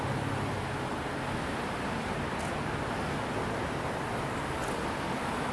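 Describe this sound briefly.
Steady road noise of a slow line of cars driving past, engines and tyres on the road surface.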